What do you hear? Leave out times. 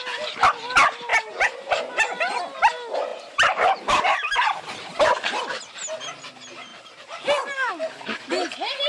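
Several excited Border Collies barking and yipping in quick, irregular succession, with high whines in between.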